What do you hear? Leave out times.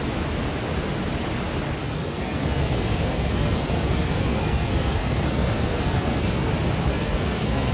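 The Rhine Falls, a wide, powerful waterfall, heard close up as a loud, steady rush of crashing water.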